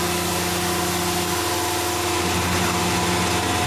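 Tormach 770 CNC mill running at a steady spindle speed while a chamfer mill cuts a heavy chamfer along the edge of an aluminium part, a steady hiss over a steady hum. It grows a little louder about two and a half seconds in.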